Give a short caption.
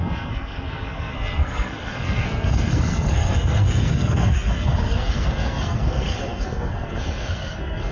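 Wemotec 100 mm electric ducted fan of a Black Horse Viper XL model jet in flight.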